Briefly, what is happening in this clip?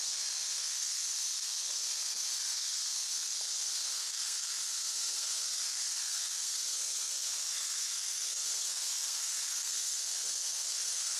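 GWR 57xx Class 0-6-0 pannier tank locomotive letting off steam: a loud, steady hiss of escaping steam that goes on without a break, with no exhaust beats heard.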